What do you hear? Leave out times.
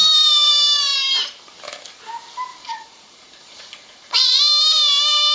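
Kitten meowing.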